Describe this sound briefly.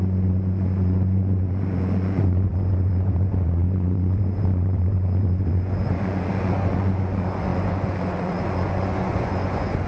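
Hum and whir of an F450 quadcopter's four SunnySky 980KV brushless motors spinning 10-inch props in flight, close to the onboard camera's microphone.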